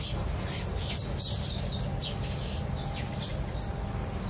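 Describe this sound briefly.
Birds chirping in the garden, many short high calls, over a low steady hum.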